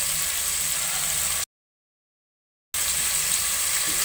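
Pork pieces sizzling gently in hot oil in a pot, a steady hiss. The sound cuts out completely for about a second near the middle, then resumes.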